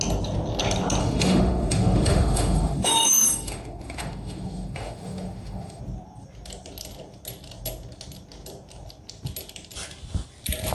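A plug spanner loosening and unscrewing a motorcycle spark plug from the cylinder head: scattered small metal clicks and scrapes, with one louder ringing metal clink a little over two and a half seconds in.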